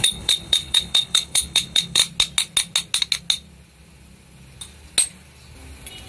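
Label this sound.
metal clicking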